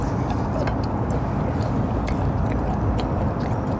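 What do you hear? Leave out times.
A man chewing a mouthful of raw fish sashimi, with faint scattered wet mouth clicks over a steady background hiss.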